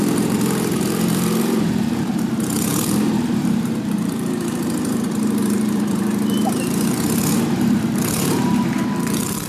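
Citroën 2CV air-cooled flat-twin engine on a motorbike built from the car, running steadily at idle.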